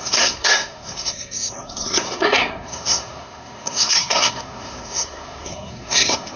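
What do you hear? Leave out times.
Irregular plastic clicks, rattles and scrapes of a toy dart blaster's orange plastic magazine being handled and loaded with foam darts.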